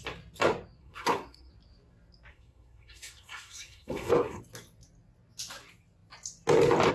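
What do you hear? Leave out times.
Water splashing in several short bursts as a baby monkey is washed by hand.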